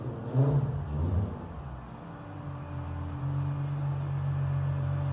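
Nissan Patrol VTC 4800's 4.8-litre straight-six engine running at a steady speed. It gets louder about three seconds in and then holds an even note.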